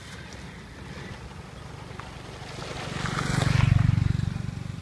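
A low rumble that swells to its loudest about four seconds in and then eases off, with water sloshing and splashing as a hand scoop net is worked through shallow water.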